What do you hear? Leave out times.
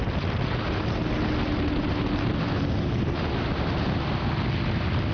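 Heavy wind buffeting the microphone at highway speed, over the steady drone of a Kawasaki Ninja 400's parallel-twin engine cruising at an even pitch.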